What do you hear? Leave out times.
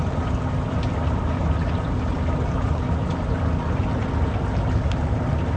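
Volvo semi-truck's diesel engine running steadily at low revs with a constant hum over a rushing hiss, as the truck and trailer move slowly.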